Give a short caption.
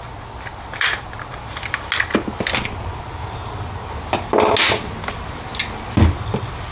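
Plastic clicks and clatter from a Milwaukee M12 rotary tool being taken apart by hand: the nose cone unscrewed and the red plastic housing halves pulled apart, with parts set down on the workbench. Scattered sharp clicks.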